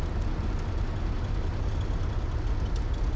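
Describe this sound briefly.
Steady low rumbling outdoor background noise, with a few short sharp clicks scattered through it.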